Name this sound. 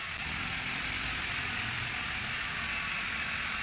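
electric polisher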